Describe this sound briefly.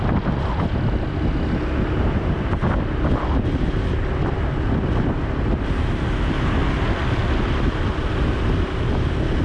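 Honda Super Cub C125's single-cylinder engine and exhaust running steadily under way, mixed with heavy wind buffeting on the camera microphone.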